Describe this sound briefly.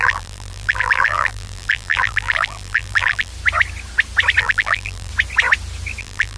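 Common quail calling: many short, sharp notes in quick pairs and triplets, with a few lower, rasping calls among them, over a steady low hum.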